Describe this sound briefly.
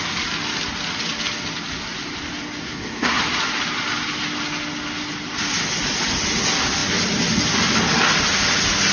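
Foam shredder running: a steady motor hum under a loud rushing noise.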